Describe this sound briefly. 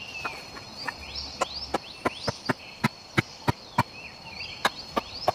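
Forest birds chirping rapidly over steady high insect tones.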